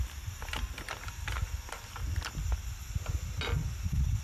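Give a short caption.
Mussel shells clacking against each other and a wooden spatula as they are stirred in a clay pot: a dozen or so sharp, irregular clicks.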